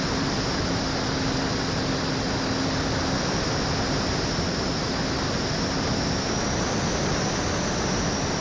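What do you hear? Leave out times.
Electric motor and propeller of an E-flite Timber RC plane, recorded by a camera on board in flight: a steady whine that shifts slightly in pitch, under heavy wind rush.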